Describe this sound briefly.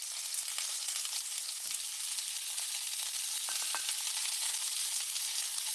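Starch-coated tofu slices wrapped with strips of laver pan-frying in oil: a steady sizzle that starts suddenly as the pieces go into the hot pan, with a few faint clicks.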